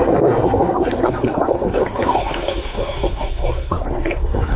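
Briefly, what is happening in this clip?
Water sound, a dense bubbling, splashing noise without a tune.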